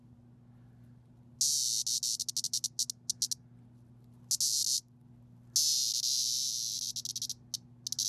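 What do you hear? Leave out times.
17-year periodical cicada (Magicicada septendecim) giving its distress buzz when touched: a loud, high, raspy buzz that starts and stops abruptly in about a dozen bursts.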